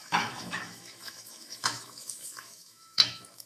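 Wooden spoon stirring water into chicken korma in a hot pot: three strokes of sloshing, hissing liquid, the last ending in a sharp knock of the spoon against the pot about three seconds in.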